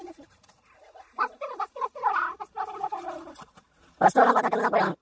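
An animal calling: several short calls that rise and fall in pitch, then a louder, harsher call about four seconds in.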